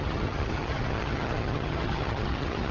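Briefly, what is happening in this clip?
Steady surf noise with wind buffeting the microphone.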